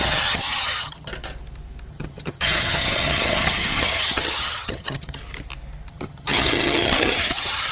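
Warrior cordless rotary cutter's small motor running as it cuts through a clear plastic clamshell package, in three runs of about two seconds each with short pauses between.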